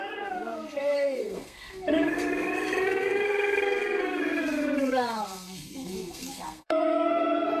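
A tied pig squealing in long drawn-out screams. The first fades about one and a half seconds in. A second starts suddenly about two seconds in and holds for over three seconds before falling away. A fresh scream starts abruptly after a brief break about seven seconds in.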